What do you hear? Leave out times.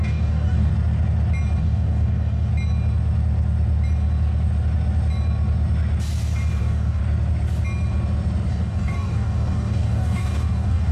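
Union Pacific freight locomotives led by an EMD SD70M pass close by with a steady heavy diesel drone.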